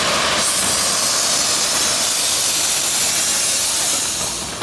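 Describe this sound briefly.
Railway ballast hopper wagons rolling slowly past and discharging crushed stone through their bottom chutes onto the track.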